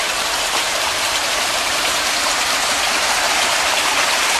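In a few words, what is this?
waterfall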